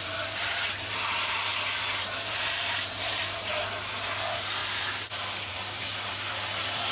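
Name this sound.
shower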